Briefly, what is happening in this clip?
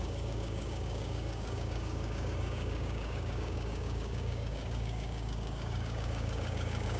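MK5 Golf GTI's turbocharged 2.0-litre four-cylinder idling steadily, warm at operating temperature.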